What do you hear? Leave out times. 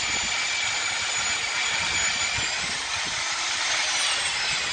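Electric motor of a floor-mounted diamond core drill running steadily while an 8-inch core bit grinds through Tyndall limestone, with a high motor whine over the grinding.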